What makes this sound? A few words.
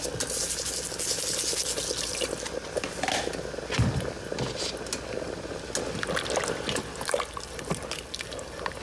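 boiling soup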